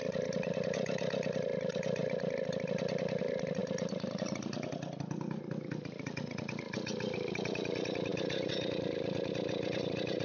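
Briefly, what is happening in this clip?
Vintage Stihl Contra two-stroke chainsaw engine running.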